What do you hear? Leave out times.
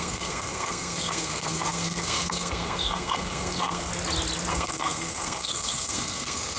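A wood chisel scraping and shaving a carving in short, uneven strokes.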